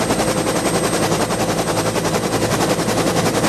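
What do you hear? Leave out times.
UH-1B Huey helicopter running, heard from inside the cabin. The two-bladed main rotor makes a fast, steady chopping beat over the whine of the turbine.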